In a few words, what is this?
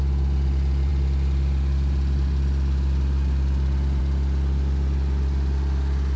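car engine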